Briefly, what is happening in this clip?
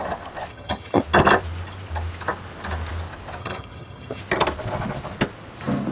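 Steel bearing puller parts clinking and clanking as they are handled and fitted together.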